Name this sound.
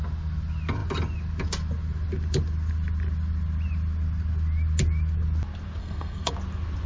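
motor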